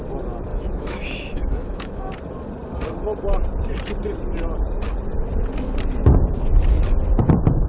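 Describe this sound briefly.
Distant fireworks: irregular sharp bangs and crackles over a low rumble.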